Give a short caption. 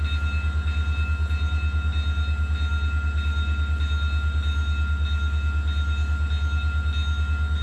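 CN diesel freight locomotive approaching slowly.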